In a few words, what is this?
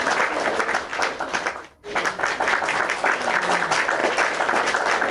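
applause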